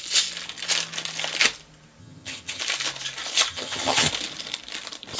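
Foil wrapper of a baseball card pack crinkling and tearing as it is opened, in two spells of crackling with a short pause between them.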